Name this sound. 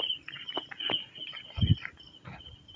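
insects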